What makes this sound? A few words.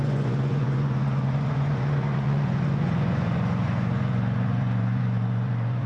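truck engine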